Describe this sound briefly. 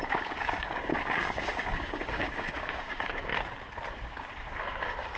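Mountain bike ridden along a rough dirt singletrack: a steady rumble of tyres over the trail and wind buffeting the microphone, with scattered clicks and rattles from the bike over bumps.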